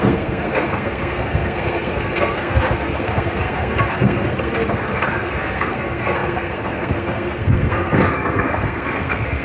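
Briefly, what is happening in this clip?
Rockin' Rabbits kiddie track ride car rolling along its steel track: a steady motor hum and rumble, with occasional knocks and clatter. Voices are heard in the background.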